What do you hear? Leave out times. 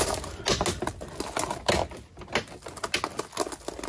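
Plastic clips of a genuine MINI F56 black grille surround clicking and snapping into the front bumper as it is pressed into place.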